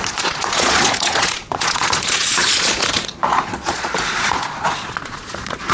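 Clear plastic protective film on a diamond painting canvas crinkling as hands smooth and flatten the canvas, busier for the first three seconds, then softer.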